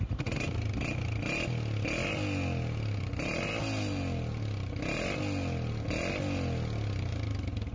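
Honda CG125's single-cylinder four-stroke engine heard at a chrome aftermarket silencer: idling, then blipped about six times in quick succession, each rev rising and falling, before settling back to idle near the end.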